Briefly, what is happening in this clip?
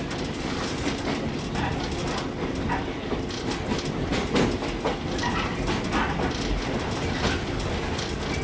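A train moving slowly through a station, its wheels clicking over rail joints and points, over a steady rumble.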